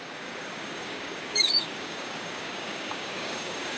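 Steady wash of ocean surf and wind, with one short, high-pitched seagull call about one and a half seconds in.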